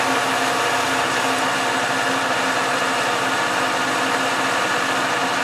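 Metal lathe running steadily with the auto feed engaged, the left-hand cutter feeding along the work and taking a cut.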